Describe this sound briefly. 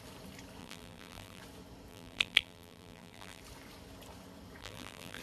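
German Shorthaired Pointer wading and pawing in shallow pool water, with light splashing and trickling.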